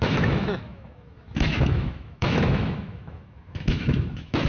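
Aerial fireworks shells bursting overhead: about half a dozen sharp bangs, roughly a second apart, with a quick cluster of them near the end. Each bang trails off in an echo.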